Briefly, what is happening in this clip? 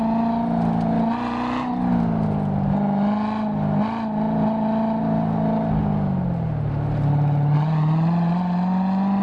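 Corvette V8 engine heard from inside the open-top cabin, driven hard through a coned autocross course: the revs climb and fall again and again as the car accelerates, lifts and shifts between corners, with several sudden drops in pitch.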